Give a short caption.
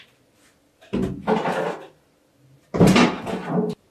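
Irregular knocks and clatter in about six short groups, with pauses between them, like kitchen things being handled.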